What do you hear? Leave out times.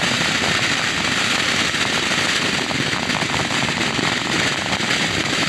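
Howler Fountain consumer firework fountain burning.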